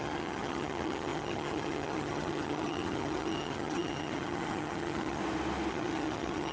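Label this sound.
combine harvester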